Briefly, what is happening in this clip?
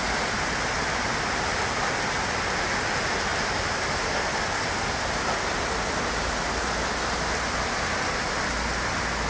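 Steady rain falling on wet asphalt and parked cars, an even hiss.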